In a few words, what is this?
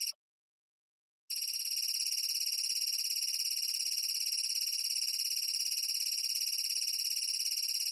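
insect call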